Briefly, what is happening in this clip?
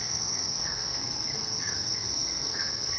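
Insects sounding a steady, unbroken high-pitched drone.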